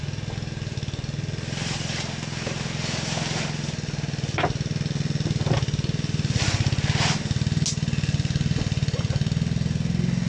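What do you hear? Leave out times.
Rustling and scattered knocks of hands working around a hide-smoking rack and plastic sheeting, over a steady low hum.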